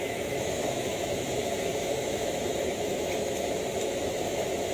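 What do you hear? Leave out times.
A high-pressure gas wok burner running steadily at full flame under a wok.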